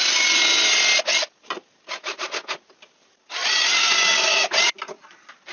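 Cordless drill-driver running under load into the wooden back slat of a chair: two runs of whining motor, about two and one and a half seconds long, with clicks and knocks between and a quieter short run near the end.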